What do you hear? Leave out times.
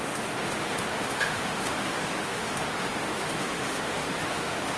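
Steady rain falling, an even hiss of many drops, with a few single louder drop ticks standing out now and then.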